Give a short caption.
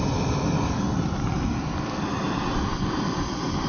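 Butane canister stove burner running on full, a steady rushing flame noise under a pot of water being heated.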